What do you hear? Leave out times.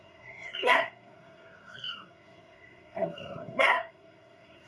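A small, timid puppy yapping in about six short, sharp barks, with thin, high whines between them.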